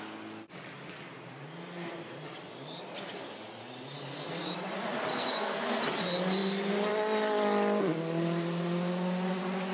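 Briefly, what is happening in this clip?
Rally cars at full speed on a gravel stage, several separate passes one after another, engines revving hard with the pitch climbing and dropping back at each gear change. Each pass ends abruptly.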